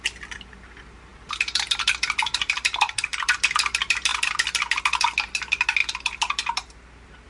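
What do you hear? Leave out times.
Wooden chopsticks beating an egg in a glass mug.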